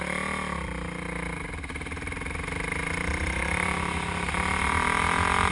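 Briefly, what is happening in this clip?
Honda CRF450 dirt bike's single-cylinder four-stroke engine running and revving up and down as the bike pulls away and speeds up, heard from a helmet-mounted camera.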